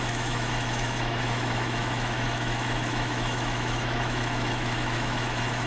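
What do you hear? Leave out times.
Small belt-driven bench lathe running steadily with a constant low hum while it turns an aluminum spacer. The tool cuts as alcohol is brushed onto the work to keep the cut from chattering.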